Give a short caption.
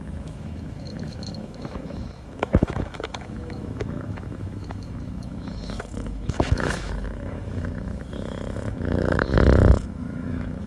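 Domestic cat purring steadily, close to the microphone.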